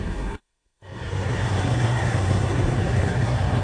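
A steady engine hum with outdoor background noise. It fades in about a second in, after a brief gap of silence.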